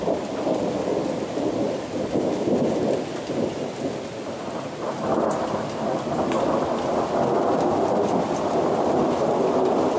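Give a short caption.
Thunder rumbling and rolling for most of the time.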